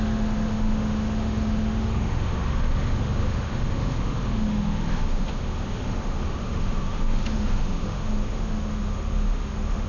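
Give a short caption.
Volvo FL city truck's diesel engine running at low speed, heard from inside the cab with a steady low hum.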